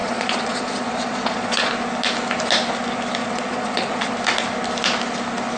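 Roll film and its paper backing being wound by hand from a 120 spool onto a 620 spool: faint, irregular clicks and small rustles from fingers and spools, over a steady low hum.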